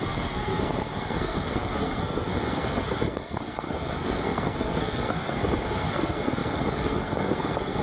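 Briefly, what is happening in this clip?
A few clicks.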